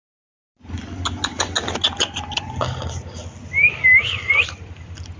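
Cardboard box being handled and cut by hand: a quick run of sharp clicks and crackles starting about half a second in, then a short warbling bird chirp about three and a half seconds in.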